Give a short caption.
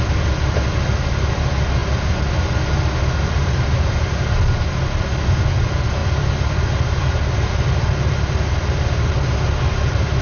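Diesel engine of a Tigercat knuckleboom log loader running steadily, a low even hum with no revving.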